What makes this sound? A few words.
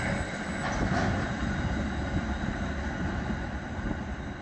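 freight train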